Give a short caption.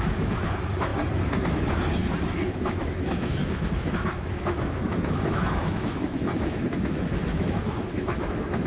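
Loaded trash cars of a freight train rolling past close by: a steady, loud rolling noise of steel wheels on rail, with frequent clicks.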